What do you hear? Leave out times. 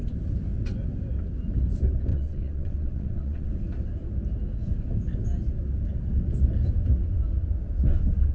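Steady low rumble heard inside the passenger cabin of an Alfa Pendular electric tilting train running at speed, with occasional faint clicks.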